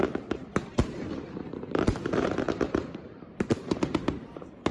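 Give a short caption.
Triplex XB4100 "Air Force One" firework cake firing.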